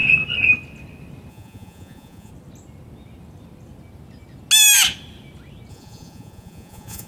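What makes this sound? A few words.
blue jay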